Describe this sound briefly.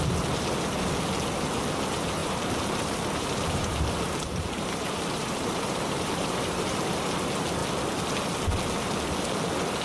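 Steady heavy rain.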